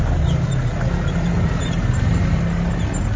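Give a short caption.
Off-road 4x4 jeep engine running steadily at low revs as the vehicle crawls through a muddy rut.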